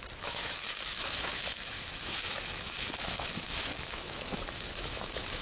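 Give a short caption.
Oil and potato peels sizzling and crackling in a hand-forged carbon-steel pan.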